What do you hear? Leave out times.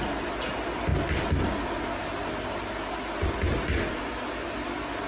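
Gloved punches landing on a hanging heavy punching bag, thrown in quick combinations.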